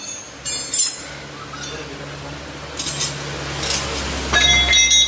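Steel hand tools clinking and clanking against a car's front suspension parts during a shock absorber job: several sharp metallic clinks with a short ring, the loudest cluster near the end. A low hum grows louder underneath.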